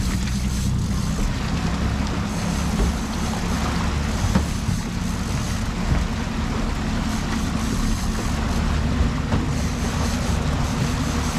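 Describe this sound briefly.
Outboard motor running steadily while the boat trolls, under a rush of wind and wake water.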